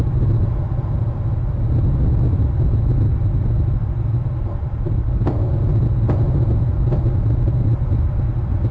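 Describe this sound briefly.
A steady low rumble that starts suddenly, with a few sharp clicks.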